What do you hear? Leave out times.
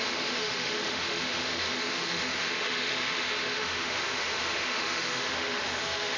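An ATR 72-600's twin Pratt & Whitney PW127 turboprop engines and propellers running while the aircraft taxis.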